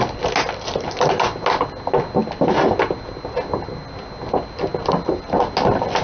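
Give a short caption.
Stiff clear plastic packaging crackling and crinkling in irregular clicks as hands work at the twisted wire ties fastened through it.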